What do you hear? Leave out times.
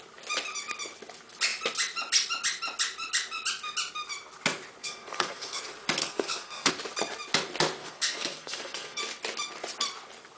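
Five-week-old boxer puppies squealing and whining: nearly continuous, rapid, high-pitched squeaks, with a couple of short lulls.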